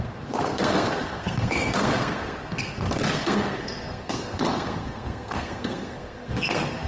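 Squash rally on a glass court: the rubber ball knocking off the rackets and the walls in sharp knocks about a second apart, some in quick pairs, each leaving a short ring in the hall.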